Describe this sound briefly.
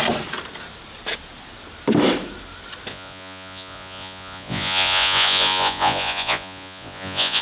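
The metal door of a brick oven being opened with two sharp knocks.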